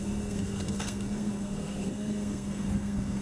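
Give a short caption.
Motorboat engine running at a steady pitch, over low wind rumble on the microphone.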